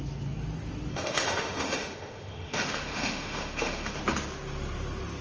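Kitchen clatter: irregular scraping and knocks of a utensil against a frying pan, the loudest a sharp clack with a brief ring about five seconds in.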